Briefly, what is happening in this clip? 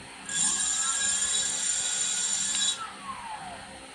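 18-inch 1000 W brushless rear hub motor spun up on the throttle with no load.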